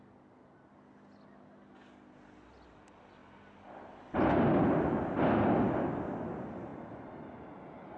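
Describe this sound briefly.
Explosive charges of a controlled building demolition going off.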